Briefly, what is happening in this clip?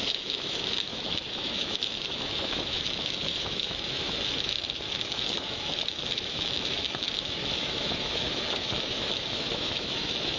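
Steady rush of wind over the microphone together with the tyres of a KTM Tombstone mountain bike running fast on tarmac during a downhill descent.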